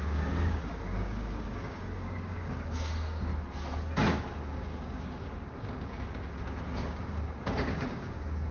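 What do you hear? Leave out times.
A steady low motor-vehicle rumble.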